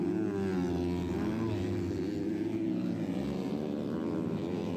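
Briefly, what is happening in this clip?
Dirt-bike engines revving around a motocross track, several at once, their pitch repeatedly rising and falling as riders open and close the throttle.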